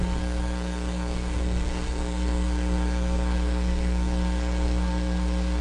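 Steady electrical mains hum on the recording, with no other sound.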